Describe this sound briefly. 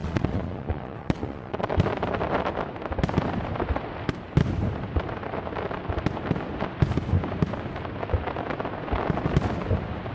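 Aerial fireworks display: shells bursting in quick succession over continuous crackling.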